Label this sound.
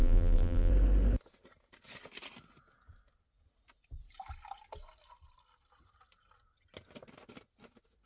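van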